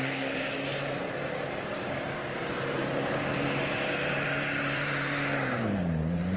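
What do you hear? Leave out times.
Mitsubishi Pajero 4x4's engine held at steady revs as it drives doughnuts on wet grass.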